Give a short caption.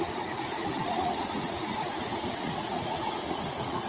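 Waterfall: water pouring and splashing in a steady, unbroken rush.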